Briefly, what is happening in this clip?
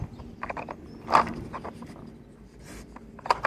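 Plastic pieces of a Nina Ottosson Dog Brick puzzle toy clicking and scraping as a dog's nose pushes the sliding lids and tips the cones. The knocks are scattered and irregular, a few of them sharper than the rest.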